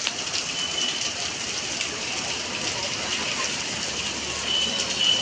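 Rain falling steadily on a street: an even hiss of rain with many small ticks of drops striking wet surfaces.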